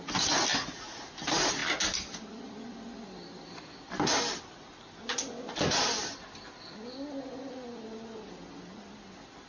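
A kitten meowing in drawn-out, wavering calls, twice in the second half, with several short, loud, noisy bursts before and between them.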